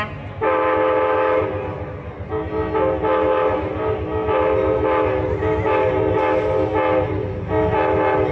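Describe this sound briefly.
Amtrak GE P42DC diesel locomotive's multi-chime air horn sounding a long series of blasts as the train approaches.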